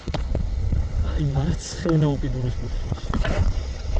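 A man's voice speaking briefly in short phrases, over a steady low rumble of wind on the microphone.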